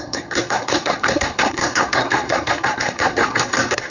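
Metal spoon beating eggs in a small stainless-steel bowl: a rapid, steady run of light clinks against the bowl's side, about seven a second.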